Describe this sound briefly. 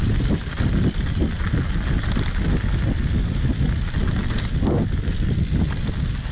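Santa Cruz Bronson mountain bike ridden fast down dirt singletrack, heard from a helmet-mounted camera: a constant rush of wind and tyre rumble, broken by frequent rattles and knocks as the bike hits bumps and rocks.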